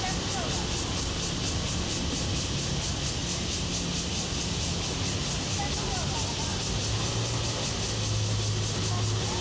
Xinlong Park, Da’an Dist. -, Cicadas cry and Birdsong
in the Park, Cicadas cry, Bird calls, Traffic Sound
Zoom H2n MS+XY